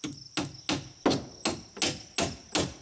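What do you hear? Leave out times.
Hammer nailing a wooden stud into a gable-end frame.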